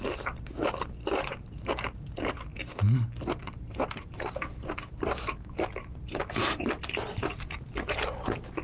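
Close-miked chewing of chewy horned turban sea snail meat: a steady string of wet chews, about two to three a second. A short closed-mouth hum about three seconds in.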